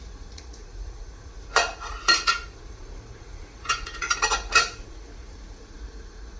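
Stainless steel lid clinking against a small steel container as it is lifted off and then set back on: two short clusters of metallic clinks with a brief ring, the first about one and a half seconds in and the second about two seconds later.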